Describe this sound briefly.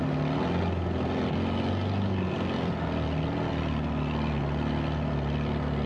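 Land Rover 4x4's engine running at low revs, a steady low drone whose note rises and falls as it pulls through a flooded, muddy lane.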